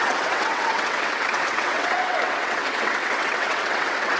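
Wedding congregation applauding steadily, with a few cheering voices rising and falling over the clapping, greeting the newlyweds' kiss.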